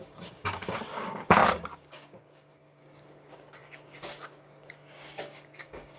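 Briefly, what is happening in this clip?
Rustling and clicking of toy packaging being handled and opened.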